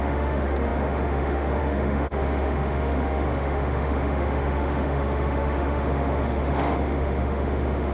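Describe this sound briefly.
Steady low hum and fan noise of outdoor heat pump units running in heat mode.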